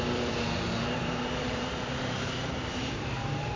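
Police motorcycle engine running through a slow technical course at a steady note, which drops and shifts about two and a half seconds in and changes again near the end as the throttle is worked.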